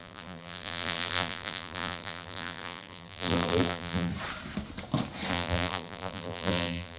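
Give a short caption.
Wrapping paper and cardboard packaging rustling, crinkling and tearing in irregular bursts as gifts are unwrapped.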